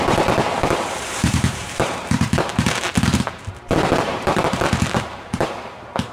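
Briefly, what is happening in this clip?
Aerial fireworks going off in rapid volleys.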